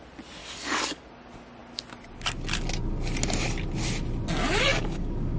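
Light scraping and clicking of objects being handled. About two seconds in, this gives way to the steady low hum of a car's cabin, with short zipper-like scrapes and rustles close to the microphone.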